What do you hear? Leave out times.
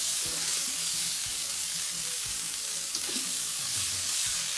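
Glass noodles, fried tempeh and potato being stir-fried in a wok: sizzling with a metal spatula scraping and knocking against the pan.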